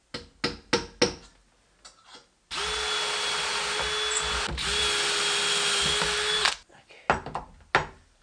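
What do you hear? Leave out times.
A few loud wooden knocks as a wooden tabletop is set onto a cast-iron sewing-machine treadle stand.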